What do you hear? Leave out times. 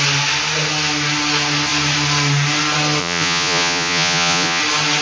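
A workshop machine running with a steady hum, its pitch holding level with only brief dips.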